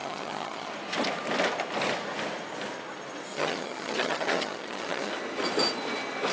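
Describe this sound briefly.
Hong Kong double-decker tram running along street track, heard from on board: steady rolling noise with a faint hum.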